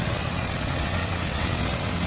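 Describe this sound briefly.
ATV (quad bike) engine running steadily as the quad works its way through deep mud ruts.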